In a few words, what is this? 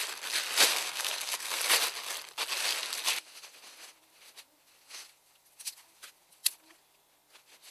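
tarp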